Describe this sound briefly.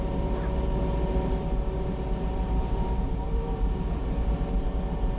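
Mini excavator's diesel engine running at a steady speed, heard from inside the closed cab.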